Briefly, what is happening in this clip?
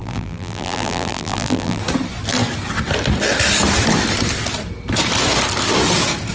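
Cardboard toy box being opened by hand: flaps and an inner cardboard tray scraping, tapping and tearing.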